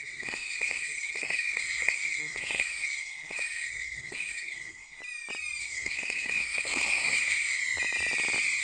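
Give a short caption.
Whistling fireworks and firecrackers going off in quick succession: many overlapping shrieking whistles, each falling in pitch, over a dense rattle of sharp cracks.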